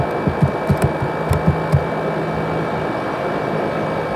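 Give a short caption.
ASUS X543UA laptop's cooling fan running loud and steady, a jet-engine-like rush with several steady whining tones in it. Scattered light clicks and taps sound over it, some in quick runs.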